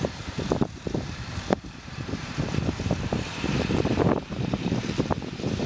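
Wind buffeting the camera's microphone: a loud, uneven low rumble with irregular gusts.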